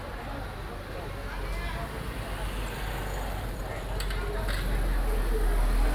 Zhongzheng, Keelung - Intersection
A group of people gathered in front of the temple, Traditional temple festivals, Sony PCM D50 + Soundman OKM II
基隆市 (Keelung City), 中華民國, June 2012